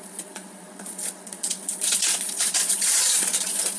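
Hands handling a stack of hockey trading cards: a run of card-on-card rustles and flicks, starting a little before halfway and loudest in the second half, then tailing off.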